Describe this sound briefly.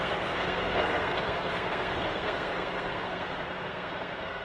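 Heavy engine running steadily with a low hum, slowly fading out.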